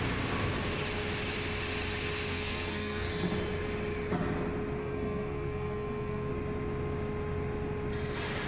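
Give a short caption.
Hydraulic press for compressed sawdust core plugs running, a steady mechanical noise that changes in steps several times as the press moves through its cycle and opens.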